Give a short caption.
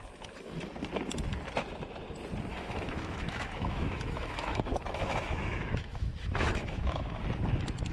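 Mountain bike rolling fast down a dirt trail: a steady rumble of tyres on dirt and wind on the microphone, with sharp knocks and rattles from the bike as it hits rocks and bumps.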